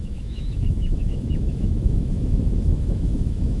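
Outdoor ambience of low wind rumble on the microphone, with a run of short, faint, high bird chirps in the first second and a half.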